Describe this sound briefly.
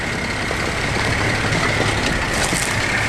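Jeep Wrangler engine running at a slow crawl on a rocky dirt trail.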